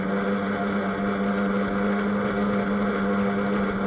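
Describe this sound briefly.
Radio-controlled boat's motor running steadily at a high pitch, heard close up from a camera mounted on the boat, with water noise from the hull.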